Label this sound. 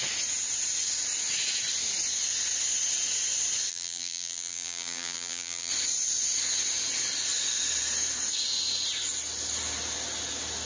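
gas hiss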